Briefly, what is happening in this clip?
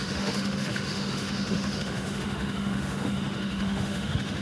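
Boat motor running steadily at low trolling speed, an even hum.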